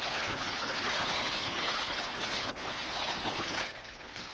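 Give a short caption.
Loud, steady rushing noise on old camcorder audio, broken by several sharp knocks of skateboards hitting concrete.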